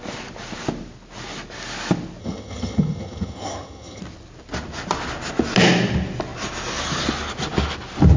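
A rigid cardboard gift box being slid out of its hard cardboard sleeve and handled: light rubbing, scraping and small clicks, with one sharp tap a little past the middle and a duller thump near the end.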